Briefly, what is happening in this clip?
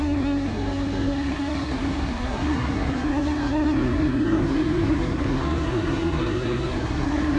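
Yamaha YZF-R3's 321 cc parallel-twin engine running hard under acceleration, with wind noise on the microphone.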